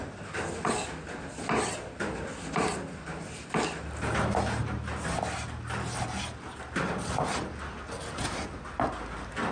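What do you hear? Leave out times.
A kitchen knife chopping tomatoes on a wooden cutting board.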